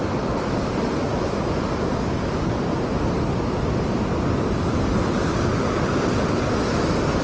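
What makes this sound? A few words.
wind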